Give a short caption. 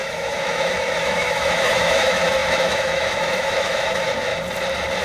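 Snowmobile engine running along the trail, heard from on board the sled.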